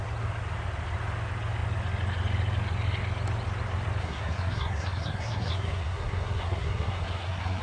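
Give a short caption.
Distant CN diesel locomotives running, a steady low drone as the freight train comes on slowly.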